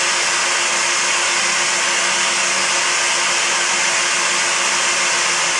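Steady hiss with a faint low hum. It is the same background noise that runs under the speech on either side, with no change or event in it.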